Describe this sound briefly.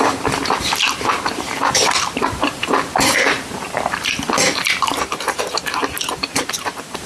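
Close-up chewing of boiled pork ear, its cartilage giving many sharp crunches, with a metal spoon now and then scraping and knocking in a granite mortar of chili dipping sauce.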